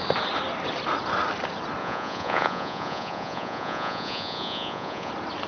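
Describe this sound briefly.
Outdoor ambience.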